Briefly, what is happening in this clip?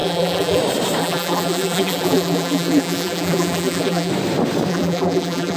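Freight train cars rolling past close by: a steady, continuous noise of steel wheels on rails, even in level throughout.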